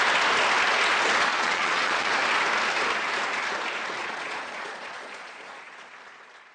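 Audience applauding, steady at first and then fading out over the last few seconds.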